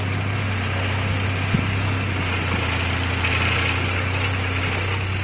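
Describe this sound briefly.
A vehicle engine idling steadily with a low hum.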